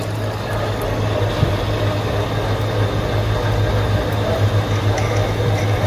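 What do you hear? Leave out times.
Die-head TMT bar threading machine running steadily with a low hum and a wash of coolant-like noise.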